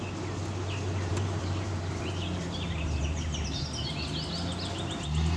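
Rice combine harvester's engine running steadily in the field, a constant low drone. Birds chirp over it from about halfway through.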